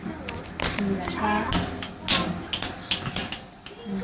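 About five sharp clicks or taps at uneven intervals, the loudest two in the middle, with a child's short high-pitched vocal sound between them.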